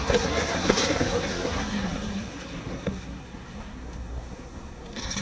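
A small boat under way on a canal: steady water and engine-like rumble with some wind on the microphone, easing off partway through, then a few sharp knocks near the end.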